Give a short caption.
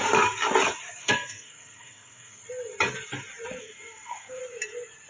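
A metal spoon stirs and scrapes against a stainless steel pot of beef and masala, with the frying food sizzling under it. The scraping comes in bursts.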